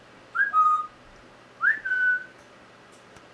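Congo African grey parrot whistling twice: each whistle is a quick upward slur into a held clear note, the second a little higher and longer than the first.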